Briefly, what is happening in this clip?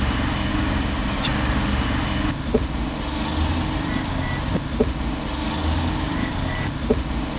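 Steady engine and tyre noise of a car driving along a road, with a few faint short blips scattered through it.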